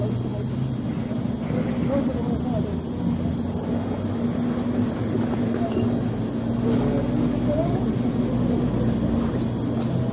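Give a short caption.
Indistinct voices murmuring in the background over a steady low drone.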